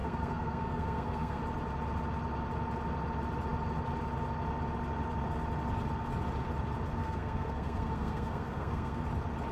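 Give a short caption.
Leyland O.680 six-cylinder diesel engine of a Leyland Atlantean AN68 double-decker bus running under way, heard from inside the bus, with a steady high whine over the engine note.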